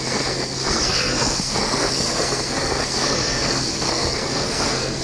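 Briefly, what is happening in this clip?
Heavy wind buffeting the microphone over rushing water and spray from water skis skimming at speed while towed.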